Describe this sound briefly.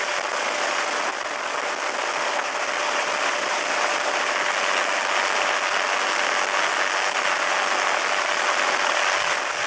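Helicopter in flight heard from on board.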